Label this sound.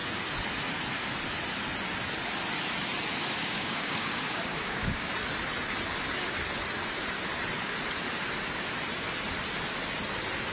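river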